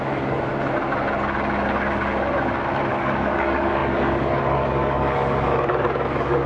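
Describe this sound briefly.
Light helicopter hovering low overhead with a load slung on a long line.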